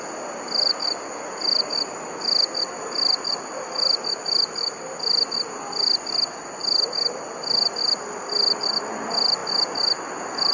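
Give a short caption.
Night insects chirping and trilling.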